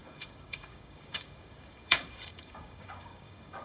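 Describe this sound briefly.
Scattered light clicks and taps from hands working at the ground among plants.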